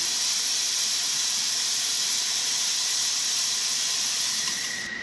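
Steady high-pitched jet turbine whine over a loud hiss, with a thin steady tone running through it, cutting off abruptly about five seconds in.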